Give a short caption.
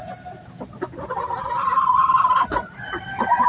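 A flock of chickens clucking in repeated bouts.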